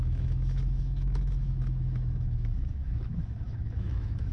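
Engine and road noise of an old Mercedes-Benz car driving, heard from inside the cabin. The engine note holds steady, then drops a little in pitch about two and a half seconds in.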